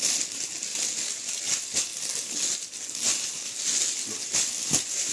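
Rustling fabric and crinkling clear plastic packets as embroidered suit sets are handled and spread out, heard as a run of irregular short crackles.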